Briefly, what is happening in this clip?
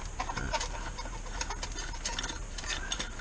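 Irregular small clicks and scrapes of hands working a CO2 airsoft magazine, closing the removable base over its capsule compartment.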